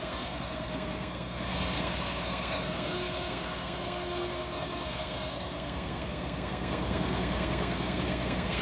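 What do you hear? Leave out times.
Homemade engine-driven bandsaw ripping teak planks: a steady engine hum.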